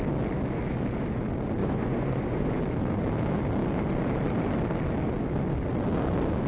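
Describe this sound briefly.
ATV engine running steadily under way on a gravel trail, loud and constant in level, with rushing wind and ride noise on the mounted camera's microphone.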